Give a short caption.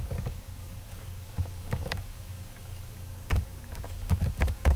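Typing on a computer keyboard: irregular runs of key clicks with short pauses between them, a few keystrokes louder than the rest.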